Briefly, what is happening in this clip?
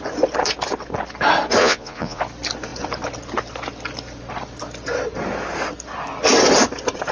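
Close-miked eating.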